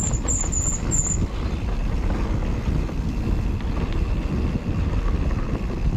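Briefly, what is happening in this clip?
Mountain bike riding on a dirt singletrack trail: steady rumble of tyres and bike over the ground mixed with wind on the microphone.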